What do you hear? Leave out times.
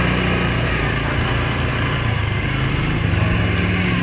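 2019 Suzuki KingQuad 750 ATV's single-cylinder four-stroke engine running steadily under way on a dirt trail.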